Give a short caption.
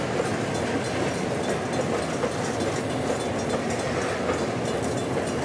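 Loaded iron-ore hopper cars of a freight train rolling past, steel wheels on rail making a steady rumble with light clicking.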